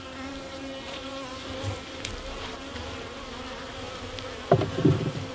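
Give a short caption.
Honey bees buzzing in a steady low hum. A few short knocks come from handling the wooden bee box.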